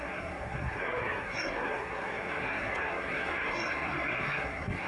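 ATR 72-500 twin-turboprop's engines and propellers droning steadily as it passes low on final approach with its gear down. There is a brief sharp low thump near the end.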